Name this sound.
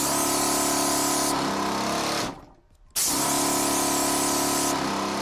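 compressed air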